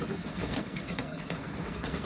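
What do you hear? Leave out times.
A 7¼-inch gauge miniature steam locomotive running along the line: a steady hiss of steam over a dense low running noise, with occasional clicks from the wheels on the rail.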